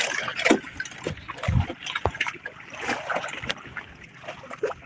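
Sea water splashing and lapping irregularly against the hull and bamboo outriggers of a small outrigger fishing boat.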